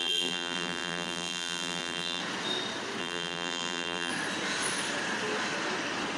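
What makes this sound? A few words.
car horn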